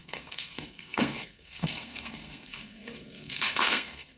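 Plastic bubble wrap and courier packaging crinkling and tearing as a parcel is unwrapped by hand, in irregular crackles with the loudest rustle about three and a half seconds in.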